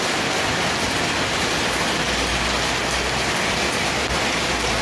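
Steady rain falling on a stone-paved street and the surrounding buildings. A low rumble sits underneath from about two seconds in, and a single sharp tap comes near the end.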